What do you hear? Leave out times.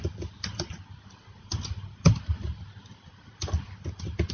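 Typing on a computer keyboard: irregular keystrokes, some in quick runs, a few harder taps standing out.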